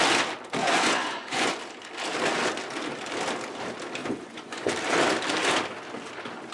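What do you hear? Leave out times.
Clear plastic packaging crinkling and rustling in irregular bursts as a rolled inflatable kayak is worked out of its bag and film wrap.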